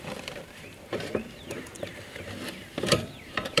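A metal baking pan being handled and slid out over the wire rack of a solar oven, giving a few light knocks and clinks, the sharpest about three seconds in.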